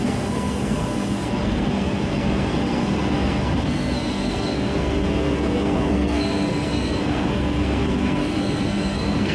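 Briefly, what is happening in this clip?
IMAI F586CH edge banding machine running: a steady mechanical hum of its motors with several held tones.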